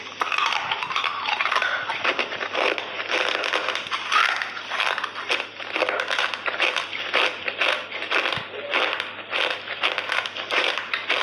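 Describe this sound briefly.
Close-up eating sounds.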